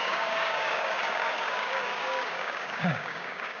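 Large seated audience applauding in a big hall, a steady wash of clapping that thins out in the last second.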